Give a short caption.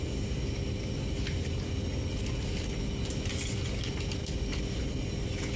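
Plastic toy trucks handled and set down on a tiled floor: scattered light clicks and taps, about a dozen across the stretch, over a steady low background hum.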